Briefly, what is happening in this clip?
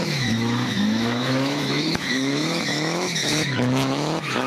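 Car doing donuts: the engine revs up and down again and again while the rear tyres screech.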